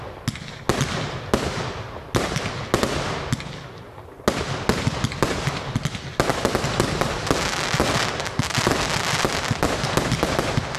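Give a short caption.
Consumer fireworks finale firing.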